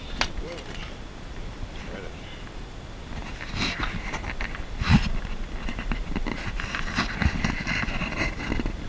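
A door handle clicks as a door is pushed open, then footsteps and scattered knocks and bumps as someone walks out across concrete.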